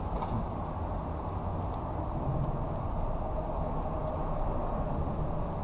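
Steady low rumble of distant road traffic, swelling a little from about two and a half seconds in, with a faint engine hum near the end.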